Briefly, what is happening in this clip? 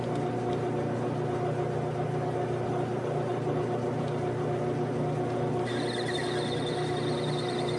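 Grizzly G9972Z metal lathe running with a steady hum while a twist drill bores into a spinning brass part.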